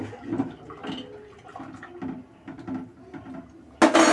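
Metal ladle stirring rice in hot water in an aluminium pot, with light clinks against the pot and watery swishing. About three and a half seconds in, a long metal spatula clatters loudly onto the steel stovetop, and the sound cuts off suddenly just after.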